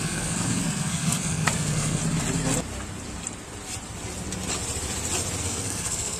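Hand squishing and mashing the potato and spice filling for gupchup in a steel pot, with faint soft ticks, over a steady low motor hum that drops in level about three seconds in.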